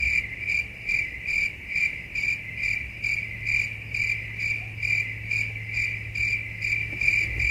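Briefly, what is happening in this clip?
Cricket chirping.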